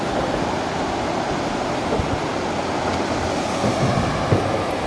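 Steady rushing of water pouring over a river weir, with a couple of footsteps on a gravel path near the end.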